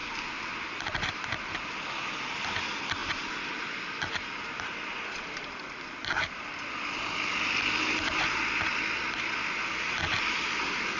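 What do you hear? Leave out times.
Muffled riding noise picked up by an action camera sealed in a waterproof housing on a moving bicycle.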